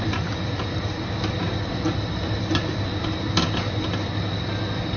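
Silicone-tipped tongs stirring thick bolognese sauce in a stainless steel frying pan, giving a few light, irregular clicks and taps against the pan over a steady low hum.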